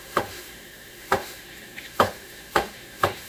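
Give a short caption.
Kitchen knife cutting food down onto a cutting board.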